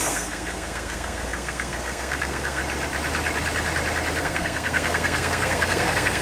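1977 Dodge D150 pickup's engine running after sitting 12 years, its speed rising slightly about halfway through, with a rapid even ticking that grows louder toward the end.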